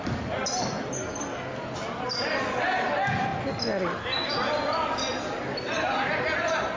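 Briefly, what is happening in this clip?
Gym sounds of a basketball game in play: a ball dribbling and bouncing on the hardwood court under a constant hubbub of spectator voices in a large hall.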